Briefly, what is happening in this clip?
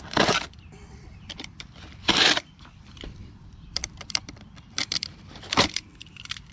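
A box cutter slicing through filament packing tape and a cardboard box, with crackling, tearing and scraping of the cardboard as the box is opened and a few sharper knocks.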